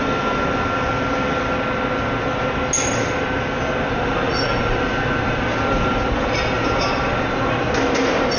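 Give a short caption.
Steady hum of a car assembly hall with a few sharp metallic clicks and clinks.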